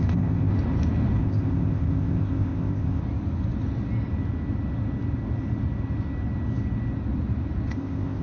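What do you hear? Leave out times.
Steady low drone of an airliner cabin in flight.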